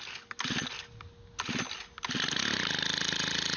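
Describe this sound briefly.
Stihl KM130 combi-engine on a brush cutter, cold-started with the choke closed: several short tugs of the recoil starter cord.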